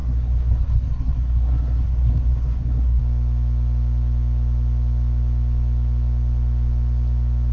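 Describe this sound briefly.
Steady electrical mains hum: a low, unchanging buzz with many evenly spaced overtones.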